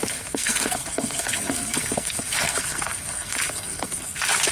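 Irregular clicks, knocks and wet rustles of a fish trap's catch, mostly snails, being dumped out and sorted by hand, with a few louder rustling bursts.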